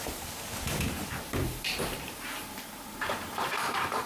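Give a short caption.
Small objects being rummaged through and handled.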